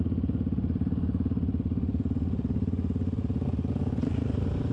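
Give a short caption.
ATV engine running at a steady drone.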